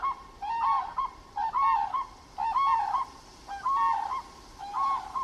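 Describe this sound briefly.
Animal calls in two stretches.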